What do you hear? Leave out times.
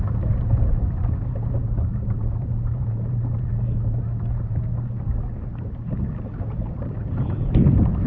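A small motor humming steadily at a low pitch over wind rumbling on the microphone.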